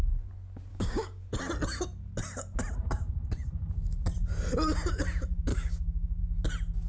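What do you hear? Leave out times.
Someone coughing and clearing their throat again and again, choking on a foul smell, over a steady low drone.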